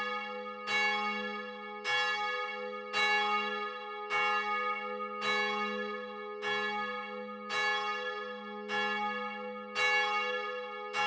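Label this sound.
church bell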